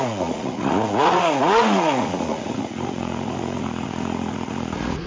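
Motorcycle engine revved up and down several times in quick succession, then running at a steady pitch through the second half.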